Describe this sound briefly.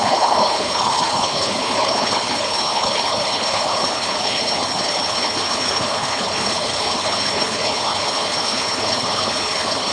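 Vacuum cleaner drawing air through a core-drill dust shroud, running steadily.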